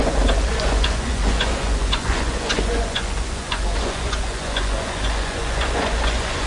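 Pendulum wall clock ticking faintly and evenly, about two ticks a second, with one sharper click near the end, over a steady low hum.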